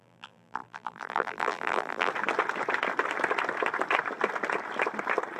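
Audience applauding: a few scattered claps at first, building within about a second into steady applause.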